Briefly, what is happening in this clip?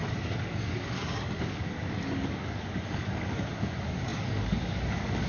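Passenger coaches rolling slowly past over pointwork, wheels running on the rails with scattered short flange squeals.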